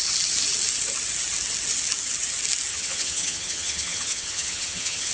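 Waffle batter sizzling as it is poured and spooned onto the hot plate of an electric waffle iron: a steady hiss.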